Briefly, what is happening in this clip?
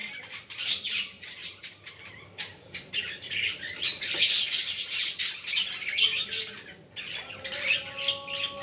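A group of caged budgerigars chattering together: a dense, unbroken run of quick high chirps, warbles and squawks that swells and eases off with short lulls.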